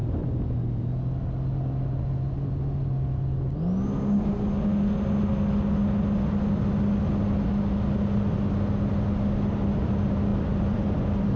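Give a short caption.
Sea-Doo RXP-X's supercharged Rotax three-cylinder engine on a wide-open-throttle speed run.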